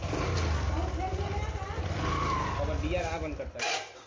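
Bajaj Discover motorcycle's single-cylinder engine running at low speed with a steady low rumble as the bike rolls to a stop; near the end there is a sharp knock and the engine sound cuts out.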